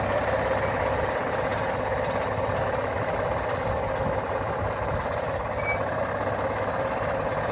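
Tractor engine running steadily under load as it pulls an inter-row weeder through carrot rows. A brief high chirp sounds about six seconds in.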